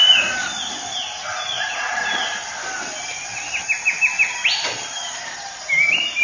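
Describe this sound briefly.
Roosters crowing several times at varying distances, with small birds chirping and trilling in between.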